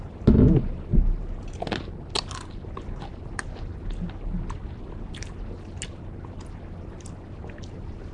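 A person chewing freeze-dried Sweetarts Minis close to the microphone: a string of short, crisp crunches and clicks as the airy candy breaks up and dissolves in the mouth.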